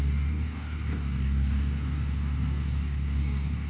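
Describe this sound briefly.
Caterpillar MS180 hydraulic excavator's diesel engine running steadily, its load rising and falling as the boom and bucket work the soil.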